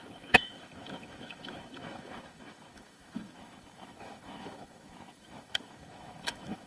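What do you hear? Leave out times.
Fishing tackle being handled in an aluminium jon boat: a handful of scattered sharp clicks and knocks over a low rustle.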